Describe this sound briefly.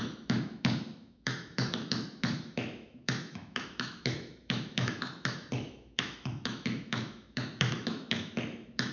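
Tap shoes striking a wooden floor: a tap dancer's triple time steps with buffalo steps, the taps clicking in quick rhythmic clusters with short pauses between phrases.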